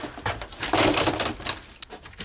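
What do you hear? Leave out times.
Glued-in wood being pried and broken off inside a van.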